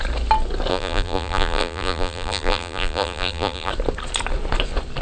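Eating sauce-glazed chicken wings: an irregular, fast run of crisp crunches and wet clicks from biting and chewing.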